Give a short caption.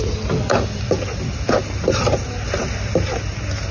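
Metal ladle scraping and clinking irregularly against a steel wok as a stir-fry is stirred, with the food sizzling underneath.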